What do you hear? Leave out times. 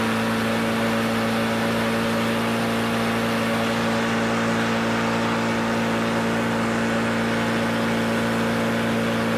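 Portable fire pump (PFPN 10-1000) running under load.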